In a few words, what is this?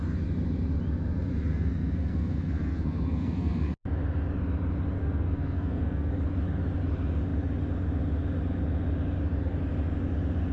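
engine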